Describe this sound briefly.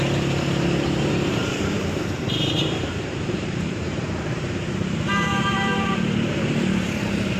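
Dense city traffic heard from the back of a motorcycle: engines running steadily, broken by a few short vehicle horn toots.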